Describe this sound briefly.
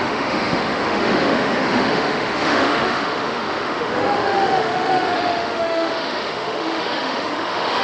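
A train passing close by.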